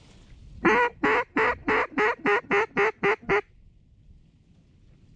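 Mallard hen quacks blown on a hunter's duck call close by: a quick run of about ten loud, evenly spaced quacks, about four a second, the first the longest, lasting under three seconds.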